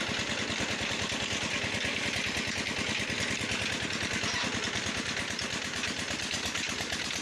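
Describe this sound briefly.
Engine driving a large band-saw sawmill through a shaft and pulleys, running steadily with an even, rapid beat while the band saw cuts wooden planks.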